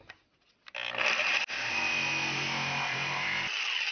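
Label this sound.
jigsaw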